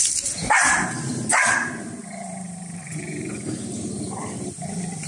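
Small dogs squabbling: two short, sharp barks about a second apart, then a low, steady growl.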